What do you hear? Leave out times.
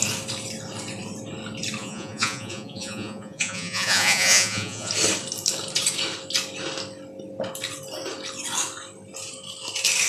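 Crunching and chewing of bitten-off pieces of green ice.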